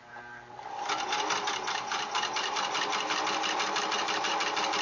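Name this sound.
sewing machine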